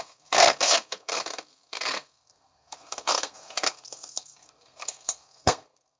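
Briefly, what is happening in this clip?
Adhesive tape pulled off a roll and handled against a cardboard tube.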